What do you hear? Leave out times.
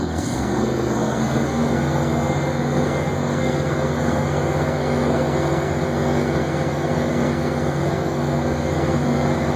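Propane engine of a Nilfisk Advance Captor 4800 sweeper-scrubber running steadily, burning off the propane left in the fuel line after the tank's service valve has been shut, not yet starving.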